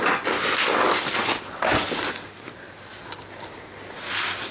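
Notebook paper rustling as a page is turned by hand, with one sharp crisp snap about two seconds in and a softer rustle near the end.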